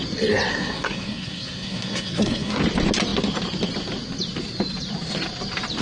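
Scattered taps and knocks over a quiet outdoor background, with a few sharper knocks close together about two and a half to three seconds in.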